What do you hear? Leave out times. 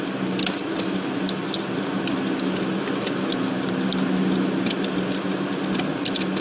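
Computer keyboard keystrokes, irregular single clicks and short runs of typing, over a steady low hum.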